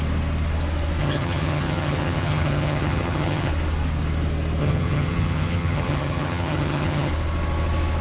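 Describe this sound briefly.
UTB 445 tractor's three-cylinder diesel engine running steadily under the load of a rotary tiller working the soil, heard from inside the cab as a loud, even low hum.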